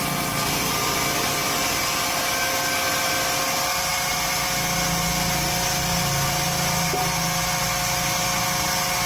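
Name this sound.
machine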